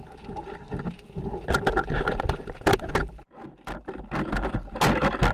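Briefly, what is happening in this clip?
Underwater noise picked up by a camera in a waterproof housing.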